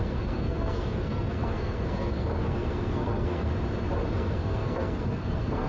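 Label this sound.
ambient noise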